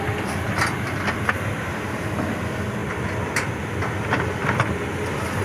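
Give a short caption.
Hitachi 200-class hydraulic excavator's diesel engine running steadily, with irregular sharp knocks and clanks throughout.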